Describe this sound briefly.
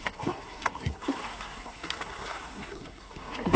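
River water splashing and sloshing in irregular bursts as a swimmer strokes toward the bank and wades out into the shallows.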